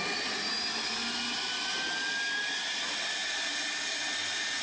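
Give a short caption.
CNC router spindle spinning up.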